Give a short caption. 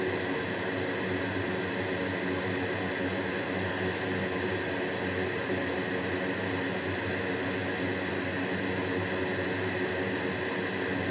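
A small electric blower or fan running steadily: an even rushing hiss with several steady hum tones underneath, typical of a hot air rework station or fume extractor on a soldering bench.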